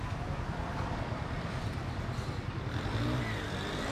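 Busy street ambience dominated by a steady, loud low rumble of traffic.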